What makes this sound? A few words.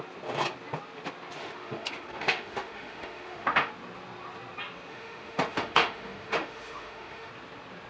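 hammer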